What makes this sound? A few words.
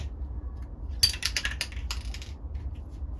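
spray can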